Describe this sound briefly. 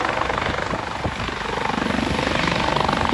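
Airbus AS365 Dauphin air ambulance helicopter lifting off and climbing away: a steady rotor and twin-turbine sound with a constant whine running through it.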